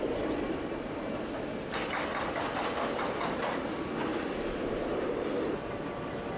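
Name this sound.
wheels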